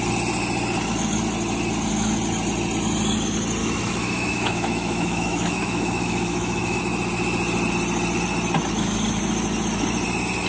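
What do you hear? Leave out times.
JCB 3DX backhoe loader's diesel engine running under load as the backhoe digs soil and lifts the bucket, the engine note shifting as the arm works, with a steady high whine over it.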